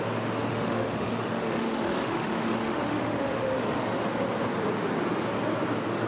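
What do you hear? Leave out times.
R143 subway train creeping slowly along the station track, a steady rumble of wheels and electric propulsion with a low hum.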